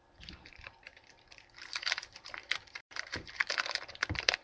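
Foil Pokémon booster pack wrapper being torn open, a dense run of quick crinkling crackles that grows busier and louder after the first couple of seconds.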